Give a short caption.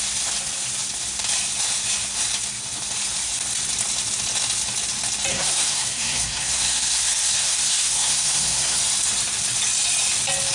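Chicken leg quarters sizzling in hot olive oil in a skillet as they sear, the sizzle swelling louder several times as the pieces are moved with tongs.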